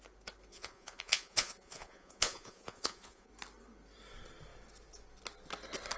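A sealed chip packet being worked and torn open by hand: scattered sharp crackles and crinkles of the packaging, with a softer stretch of rustling after about four seconds.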